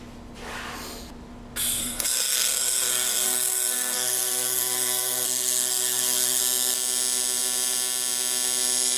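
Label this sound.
TIG welder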